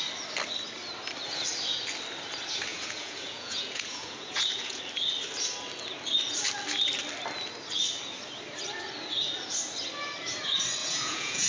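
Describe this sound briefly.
Small birds chirping, many short high calls repeating throughout over steady outdoor background noise.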